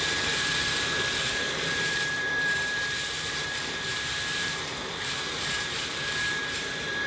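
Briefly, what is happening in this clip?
Roidmi R10 cordless stick vacuum's motor running with a steady high whine as the crevice tool sucks up a pile of grit and debris from carpet, the debris crackling through the nozzle.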